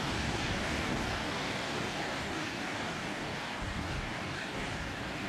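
Steady rushing of wind through trees and brush, an even hiss with no distinct gusts that eases slightly.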